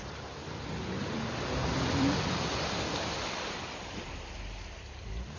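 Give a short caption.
Jeep Wrangler JK's 3.6-litre V6 revving hard as it pushes through a deep mud hole, with the tyres churning and throwing muddy water.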